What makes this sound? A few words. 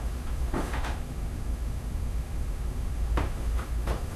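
air hose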